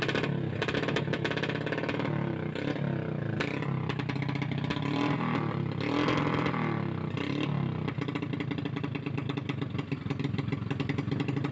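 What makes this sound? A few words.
motorcycle exhaust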